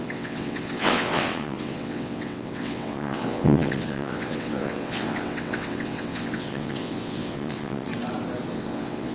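Aerosol spray-paint can spraying blue paint onto plywood: a steady hiss that breaks off briefly several times as the nozzle is released and pressed again. A brief louder sound comes about three and a half seconds in.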